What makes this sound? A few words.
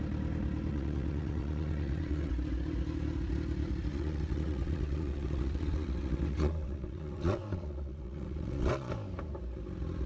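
motorcycle exhaust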